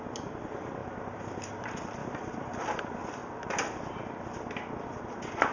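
Small plastic clicks and rustling as front-panel cable connectors are handled and pushed onto the motherboard's header pins, a few scattered clicks with the loudest near the end, over a steady background hiss.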